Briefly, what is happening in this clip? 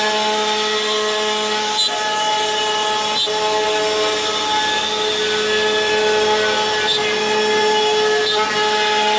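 CNC router spindle running steadily as it cuts wood with a compression bit, a steady whine of several held tones.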